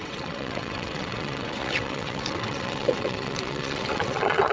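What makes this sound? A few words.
boat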